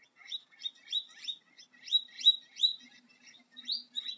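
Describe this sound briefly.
Guinea pig chirping.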